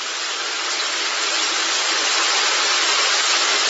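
Heavy rain, heard faintly as a steady hiss that fades in and grows gradually louder.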